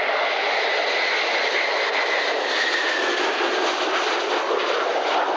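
Concorde's four Rolls-Royce/SNECMA Olympus 593 turbojets roaring as the airliner passes low overhead on its landing approach. A high whine rides over the roar and drops slightly in pitch as the aircraft goes by.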